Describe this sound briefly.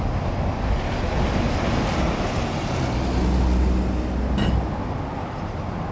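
EMD SW8 switcher locomotive and its train passing close, the diesel engine running and the cars rolling over the bridge.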